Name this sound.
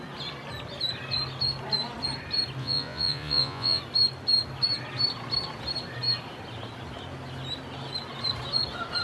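duckling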